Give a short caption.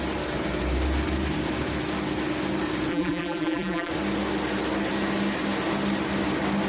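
Steady low hum over an even hiss of background noise, with no speech.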